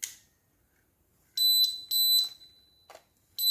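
A click as the water-sensing cable's plug goes into a YoLink leak sensor, then the leak alarm sounding: high-pitched beeps in groups of three, the group repeating about two seconds later. The alarm signals that the wet probe is detecting water.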